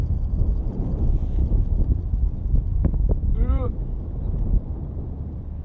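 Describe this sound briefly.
Heavy wind buffeting the microphone.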